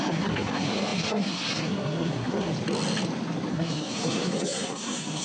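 A boat's engine running steadily with a constant low hum, under wind and water noise.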